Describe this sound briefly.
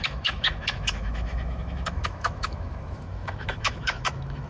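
A Staffordshire Bull Terrier's wet mouth sounds close to the microphone: quick smacking clicks of licking, in four short runs of four to six clicks each.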